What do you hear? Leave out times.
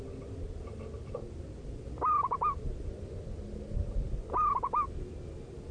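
Local perkutut (zebra dove) kept as a decoy bird, cooing.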